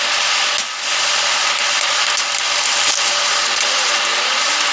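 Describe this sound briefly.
Plastic LEGO pieces being handled and pressed together: scattered sharp clicks and light clatter over a steady hiss.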